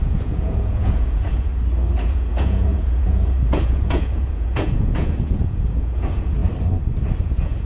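Passenger train running on the rails, heard from an open carriage doorway: a steady low rumble of the wheels with irregular sharp clacks as they cross rail joints.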